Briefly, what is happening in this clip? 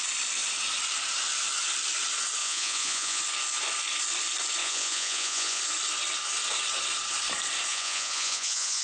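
Water from a garden hose spray nozzle jetting steadily onto and through the aluminium-finned coil of a Ruud condensing unit, rinsing out the coil cleaner: a continuous rushing spray and splash.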